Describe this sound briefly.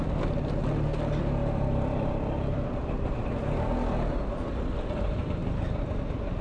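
Scooter engine running under way, heard from on the scooter with road noise.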